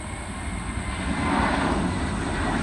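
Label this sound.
jet airliner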